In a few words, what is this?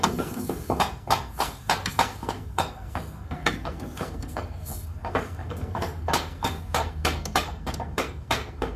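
knife chopping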